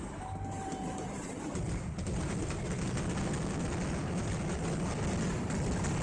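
A fireworks barrage going off nonstop, the booms and crackles merging into a loud continuous rumble that grows louder a little under two seconds in. A short whistle sounds about half a second in.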